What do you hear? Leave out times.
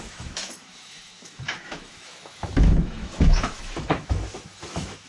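Knocks, thuds and rustling from a door being handled and a camera being moved about close to its microphone.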